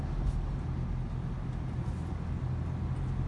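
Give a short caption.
Steady engine and tyre rumble inside a moving car's cabin, with a few faint clicks.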